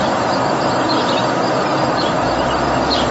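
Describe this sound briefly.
Outdoor summer ambience.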